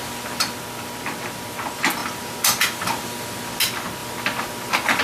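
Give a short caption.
Small wooden milk cans with screw bases clicking and tapping against a Lionel 3472 toy milk car's metal body and door as they are pushed in one by one by hand. The taps come scattered throughout.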